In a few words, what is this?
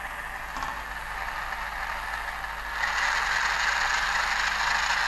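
model locomotive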